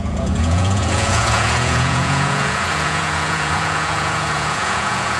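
Nissan Skyline R31's engine rising in revs about half a second in, then held at a steady higher speed, with a broad hiss joining it.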